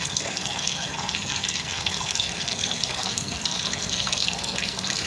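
Tap water running steadily into a stainless steel sink and splashing through a plastic colander as dried Chinese herbs are rinsed by hand.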